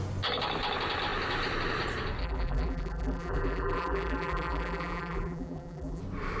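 A steady rushing hiss that starts suddenly about half a second in, runs about five seconds, stops, and comes back briefly near the end.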